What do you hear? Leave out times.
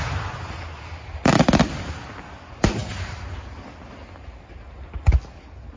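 Aerial firework shells bursting overhead: sharp bangs at irregular intervals, some single and some in quick clusters of two or three, each trailing off in a rolling echo.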